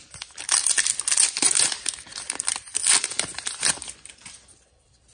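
A 2009-10 SP Authentic hockey card pack being torn open, its wrapper ripping and crinkling in a run of short sharp tears. The sounds stop about a second before the end.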